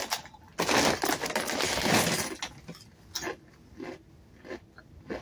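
Doritos tortilla chips crunching as they are bitten and chewed: a dense run of crunching for about two seconds, then a few single crunches roughly every half second.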